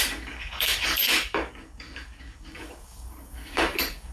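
Sharp clacks and knocks of small hardware being handled against the plywood platform: a cluster in the first second and a half, then a quick double click near the end.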